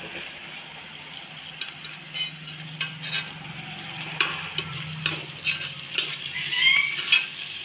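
Onions and spices sizzling in hot ghee in a pressure cooker, stirred with a spoon that scrapes and clicks against the metal pot; the clicks start about one and a half seconds in.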